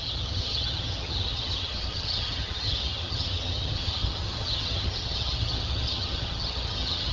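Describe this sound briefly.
A high, rasping buzz made of rapid pulses, like a chorus of insects, swelling slowly and steadily louder over a low steady hum.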